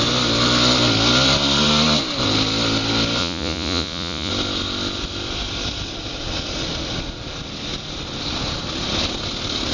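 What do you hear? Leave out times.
Dirt bike engine heard from the rider's goggle camera, running hard with the throttle rising and falling over sand and mud.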